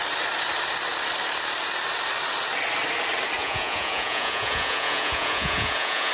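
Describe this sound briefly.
Reciprocating saw running steadily, its blade cutting into a stripped, rusted turbo-to-downpipe bolt.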